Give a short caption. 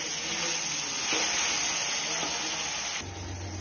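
Turmeric-coated eggplant slices sizzling loudly in hot oil in a steel kadhai.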